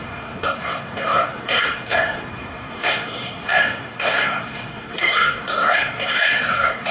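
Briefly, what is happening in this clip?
A Lhasa Apso puppy feeding from a stainless steel bowl on a stone floor, its muzzle knocking and pushing the bowl: a quick, irregular run of metallic clinks.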